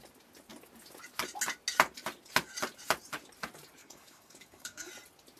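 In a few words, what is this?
taps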